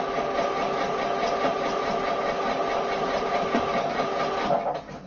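Electric domestic sewing machine stitching steadily, its motor humming with rapid needle strokes, sewing the closing seam of a rice-filled fabric bag. The machine stops shortly before the end, followed by a few short clicks.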